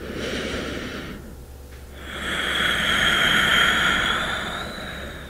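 A person's slow, faint breathing: a short breath, then a longer one starting about two seconds in, with a thin whistle running through it.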